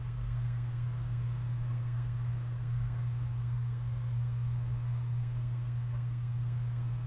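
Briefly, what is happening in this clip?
A steady low electrical hum with an even hiss under it: the recording's background noise.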